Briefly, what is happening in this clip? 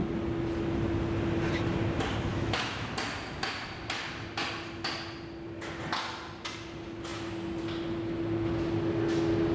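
Hammer blows on metal in a workshop.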